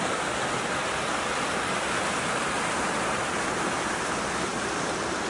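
Mountain creek rushing steadily over granite boulders in small cascades, an even whoosh of splashing water.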